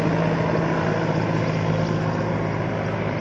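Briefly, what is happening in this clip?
Aircraft flying overhead.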